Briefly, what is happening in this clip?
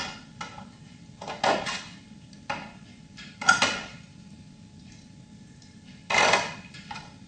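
Red-hot spring-steel knife blade being quenched in oil to harden it: the oil sizzles and crackles in a series of short, irregular bursts as the blade is dipped and moved in the can. Faint overall.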